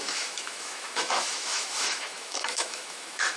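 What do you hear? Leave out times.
A few sharp clicks and taps as a felt-tip marker is picked up and handled at a desk.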